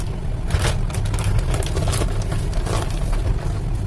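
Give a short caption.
Irregular crinkling and rustling of parchment baking paper as hands handle it, in short scattered bursts over a low steady hum.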